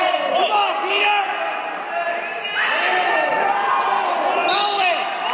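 Several people shouting and yelling over one another in a large gym, with no clear words; short rising-and-falling calls overlap throughout.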